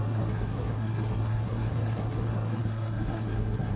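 Small motorcycle engine running at a steady cruise, a constant drone with wind and road rush over the rider's camera.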